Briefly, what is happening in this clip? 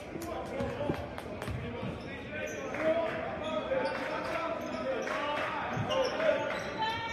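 Basketball bouncing on a hardwood gym floor, with repeated short knocks throughout, under indistinct shouting voices from players and onlookers in a large gym.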